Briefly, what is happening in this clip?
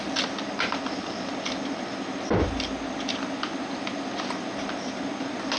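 Computer keyboard keys pressed slowly one at a time.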